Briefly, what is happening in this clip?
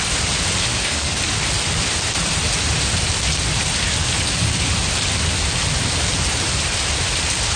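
Heavy rain pouring steadily, a dense hiss of drops on stone paving and foliage.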